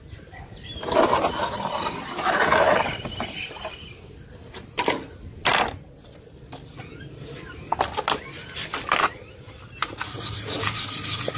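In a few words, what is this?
wire brush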